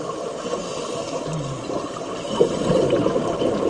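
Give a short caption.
Scuba regulator breathing underwater.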